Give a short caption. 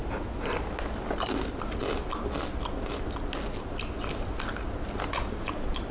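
Someone chewing a mouthful of salted egg yolk nasi lemak with crunchy fried anchovies and peanuts: many irregular crisp crunches.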